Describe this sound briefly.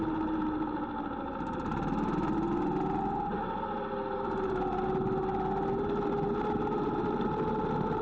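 Go-kart engine running loud and continuously, its pitch rising and falling again and again.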